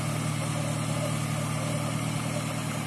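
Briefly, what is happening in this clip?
Chevrolet Niva's engine idling steadily, heard with the bonnet open.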